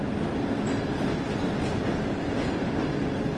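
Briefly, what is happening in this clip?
Passenger train running along the track through a rock tunnel, heard from an open carriage window: a loud, steady rumble of wheels on rails.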